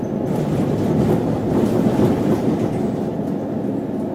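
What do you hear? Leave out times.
Steady engine and road noise inside a moving city bus.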